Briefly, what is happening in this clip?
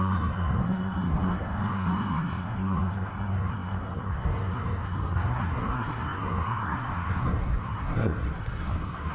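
Steady outdoor noise of wind on the microphone and distant traffic.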